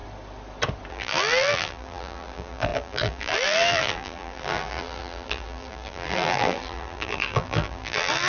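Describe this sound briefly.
Cordless drill-driver running in several short bursts, each motor whine rising and falling in pitch, as it backs screws out of a plastic switch housing. Small clicks and knocks of the bit and parts come between the bursts.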